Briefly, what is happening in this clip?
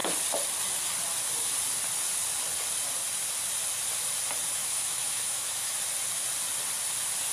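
Chopped onions sautéing in oil in a nonstick grill pan, a steady sizzle, with a wooden spatula now and then knocking and scraping against the pan as they are stirred.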